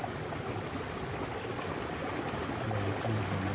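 Steady outdoor background noise with no clear single source, and a faint low hum a little after two seconds in.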